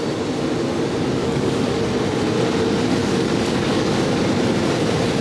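Automatic car wash machinery running, heard from inside the car: a loud, steady rushing noise with a constant hum.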